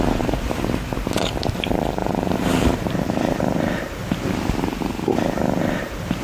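A kitten purring softly while being stroked, a faint, even rumble, with a brief click about one and a half seconds in.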